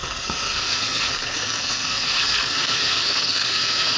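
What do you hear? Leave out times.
Water splashing beside an inflatable boat as a small taimen is released.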